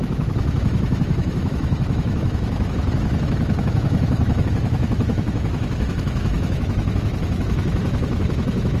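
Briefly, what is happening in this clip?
CH-47 Chinook tandem-rotor helicopter running on the ground with both rotors turning: a loud, steady, rapid chop of the blades.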